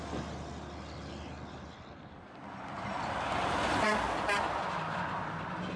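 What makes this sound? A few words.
road traffic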